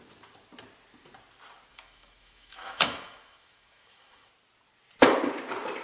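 Plastic PEX tubing and a PEX pipe cutter being handled, with light clicks, then a sharp snap about two and a half seconds in, like the cutter closing through the tube. Near the end comes a louder sudden knock that dies away over about a second.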